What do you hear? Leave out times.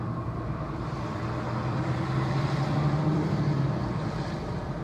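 A small fast workboat's engines running as it passes close by.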